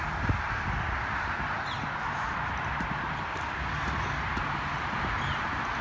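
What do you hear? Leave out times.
Footsteps on concrete as someone walks, over a steady outdoor hiss.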